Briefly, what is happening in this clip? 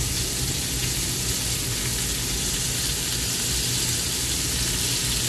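Flour-coated beef cubes frying in hot olive oil in a pot: steady sizzling.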